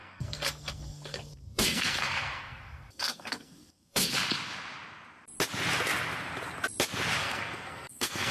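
Suppressed .300 Winchester Magnum bolt-action rifle (Ruger M77 Hawkeye Hunter) firing a string of shots. Each is a sharp report followed by a long echo rolling away over a second or more. The first shots are the loudest and the later ones, near the end, are fainter.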